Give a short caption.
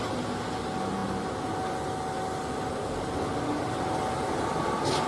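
Steady running noise of MAN concrete mixer trucks' diesel engines in street traffic, an even rumble with a faint steady hum.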